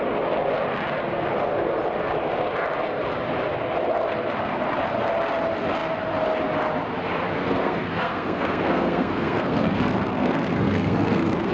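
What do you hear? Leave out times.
Avro Vulcan XH558's four Rolls-Royce Olympus turbojets running at display power as the delta-wing bomber banks and flies overhead: loud, steady jet noise.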